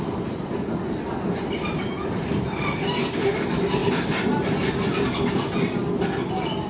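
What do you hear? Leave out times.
Cabin running noise of an SMRT C151 metro train in motion: a steady rumble of wheels on rail.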